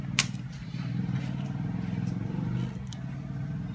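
Sharp plastic click about half a second in and a second click near three seconds, as the phone's frame is pried open with a thin opener tool, over a steady low mechanical hum like an engine running.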